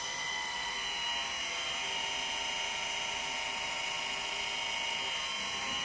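ABB ACS variable-frequency drive running its motor, giving a steady electrical whine made of several high tones. Some of the tones shift in pitch as the drive's output frequency changes.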